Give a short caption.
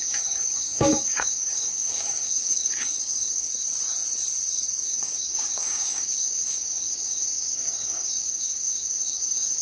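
Steady high-pitched chorus of crickets.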